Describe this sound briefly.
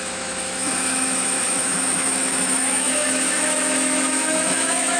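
Flatbed tow truck's winch running as it pulls a car up the tilted bed.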